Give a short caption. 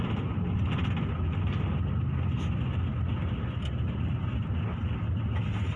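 Bus engine and road noise as a steady low rumble, heard from inside the driver's cab while the bus drives.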